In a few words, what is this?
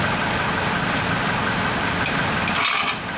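chain hoist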